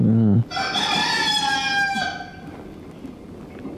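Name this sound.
rooster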